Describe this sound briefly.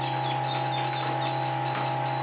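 Powered egg incubator running with a steady hum and a thin high whine, over faint, scattered high cheeps from newly hatched partridge chicks inside it.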